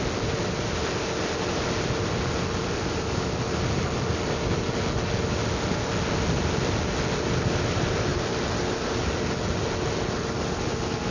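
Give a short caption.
Steady rush of airflow with a constant engine drone underneath, from a Mainair Blade flex-wing microlight climbing in cruise flight.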